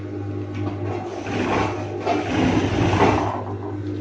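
Sewing machine stitching through fur fabric and lace for about two seconds in the middle, over a steady low hum.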